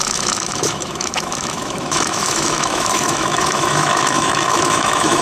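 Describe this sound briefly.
Recumbent bicycle's chain and drivetrain whirring steadily as the bike rolls along pavement.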